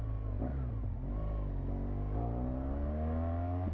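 Large adventure motorcycle's engine accelerating under way. Its pitch dips once about a second in, then climbs steadily until it falls back near the end.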